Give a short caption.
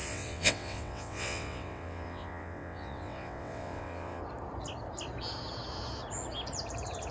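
Small birds chirping.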